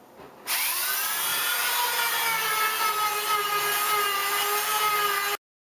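Dremel rotary tool with a sanding drum starting up with a rising whine, then running steadily at a high whine as it sands and eases the edges of a cherry wood piece; it cuts off suddenly near the end.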